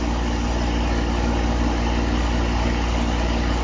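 A steady low hum with a stack of even tones above it, unchanging throughout.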